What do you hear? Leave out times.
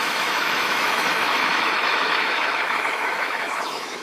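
Small steel parts clinking and tapping against the jaws of a steel bench vise.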